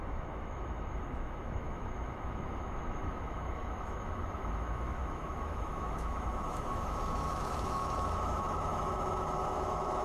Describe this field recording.
Standing on a bike path facing away from the train lines, you can hear bikes coming fast downhill from right to left, and struggling slowly up from left to right. A couple of trains pass in each direction. Recorded w/ an Audio Technica BP4029 (MS stereo shotgun) into a Sound Devices 633 mixer.